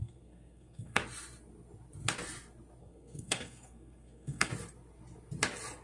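Chef's knife slicing a kielbasa into rounds, the blade tapping the wooden cutting board at the end of each cut, five taps about a second apart.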